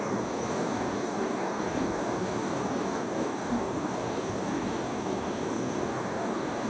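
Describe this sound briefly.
Hand-held gas canister blowtorch burning steadily, a constant rushing hiss of the flame as it is played over solid ash wood to char the surface.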